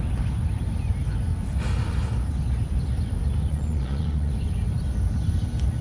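Outdoor ambience: a steady low rumble of wind on the microphone under a constant high hiss, with faint distant bird calls and a single faint click near the end.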